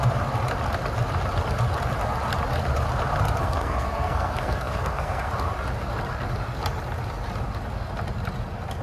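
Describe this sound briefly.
Model train running on its track: a steady rumble of wheels on the rails with scattered light clicks.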